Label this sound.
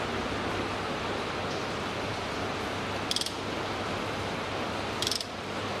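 ratchet wrench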